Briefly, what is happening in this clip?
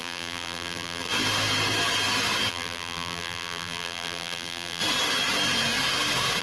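Handheld hair dryer blowing steadily, a constant rushing noise with a thin high whine. Indistinct voices sound faintly beneath it.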